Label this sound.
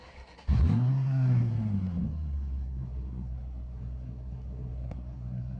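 car engine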